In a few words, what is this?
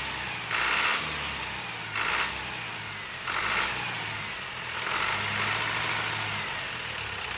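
tractor engine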